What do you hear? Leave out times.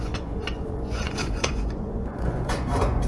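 Light metallic clicks and rubbing from handling pliers with a shop rag, in scattered bursts.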